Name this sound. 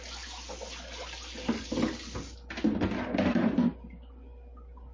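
running water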